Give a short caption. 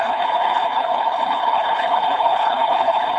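Milling machine set up horizontally, its face-mill cutter taking a steady cut across the intake face of a cast-iron Cummins 5.9 cylinder head to flatten it. An even machining hum with a steady mid-pitched whine.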